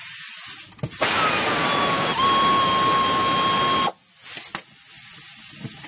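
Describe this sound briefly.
Pneumatic air ratchet taking out a disc-brake caliper bolt, over a steady hiss of compressed air.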